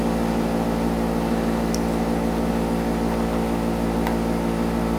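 Steady low electrical hum with faint hiss, the background noise of a microphone recording, with a few faint ticks.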